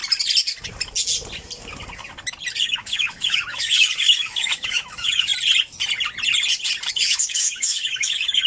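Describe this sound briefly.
Several budgerigars chattering and chirping without a break, a dense warbling mixed with sharper squawks.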